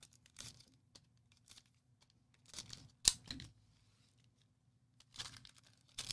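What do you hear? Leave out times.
Trading-card pack wrappers being torn open and crinkled one after another.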